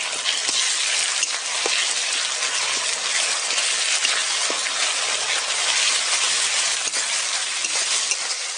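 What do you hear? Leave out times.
Onions, tomatoes and freshly added ground spice pastes sizzling in hot mustard oil in a metal karahi. A flat spatula stirs them steadily, scraping and clicking now and then against the pan.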